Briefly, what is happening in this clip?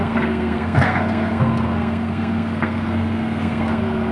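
Hydraulic excavator running steadily, its hydraulics whining on and off as the boom and bucket move. Wooden knocks and cracks sound now and then as the bucket shoves logs into place.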